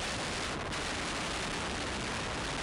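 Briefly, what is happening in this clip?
Wind rushing over a helmet-camera microphone as the bike speeds down a snow slope.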